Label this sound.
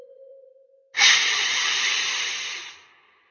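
hiss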